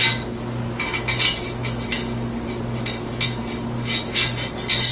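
Small metal clicks and clinks as hardware is handled against an aluminum swift arm. About five seconds in comes a steady scraping as the small metal handle-mounting plate is slid into the arm's channel.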